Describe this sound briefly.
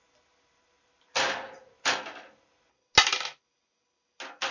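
Metal ShKAS machine-gun parts knocking and clinking against a stainless steel tray of liquid: several sharp knocks, each with a brief ring.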